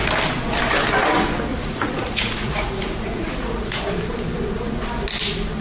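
Room tone with scattered light clicks and rustles of handling, the sharpest just after the start and about three and a half and five and a half seconds in.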